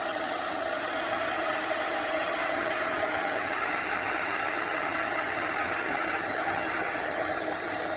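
Craft heat gun blowing steadily, a constant rush of air with a steady hum under it, as it dries wet paint and coffee dye on paper.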